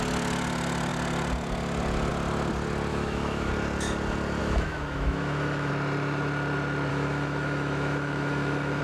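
Honda EU2000i single-cylinder four-stroke inverter generator running steadily under about 1500 W of load from a heat gun. Its note shifts about halfway through and falls away near the end as the engine slows.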